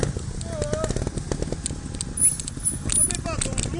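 Trials motorcycle engine idling, with a steady low rumble and a rapid, irregular ticking.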